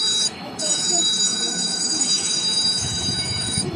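Smartphone sounding its find-phone alert, set off from a paired i8 Pro Max smartwatch: a loud, steady, high-pitched ringing tone that breaks off briefly about half a second in and again near the end.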